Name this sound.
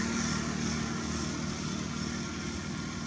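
traffic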